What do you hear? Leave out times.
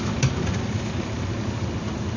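ZiU-682G trolleybus under way, with the rumble of the running gear and the whine of its electric traction motor. The whine rises in pitch as the trolleybus picks up speed, levels off.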